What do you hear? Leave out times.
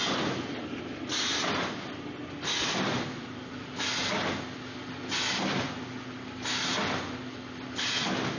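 Cinnamon roll make-up line machinery running.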